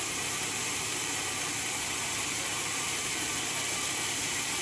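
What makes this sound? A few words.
sawmill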